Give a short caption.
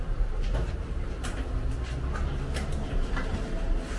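Footsteps and a rolling carry-on suitcase moving through an airport jet bridge, with scattered sharp clicks over a steady low rumble.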